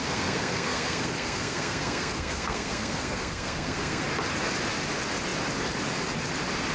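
Heavy thunderstorm downpour pouring onto a flooded porch and street: a loud, steady hiss of rain, with a couple of faint ticks partway through.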